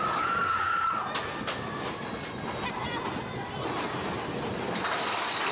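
Mine-train roller coaster cars running along the track at speed, a loud, steady rattle of wheels on rail.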